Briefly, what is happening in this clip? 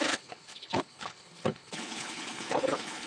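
Scattered knocks and taps of hand tools at work on bamboo poles and earth.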